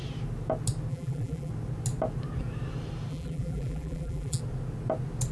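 A handful of sharp computer-mouse clicks, several in quick pairs, as chess pieces are moved in an online game, over a faint low steady hum.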